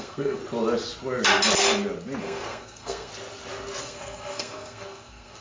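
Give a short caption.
Steel rods and tools clanking on a steel welding table.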